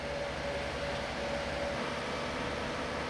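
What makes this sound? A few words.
diesel engine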